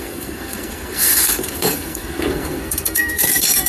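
Silicon wafer clinking against a quartz wafer boat as it is set into its slot: a sharp click just before two seconds in and a cluster of light clinks near the end, over a steady low hum.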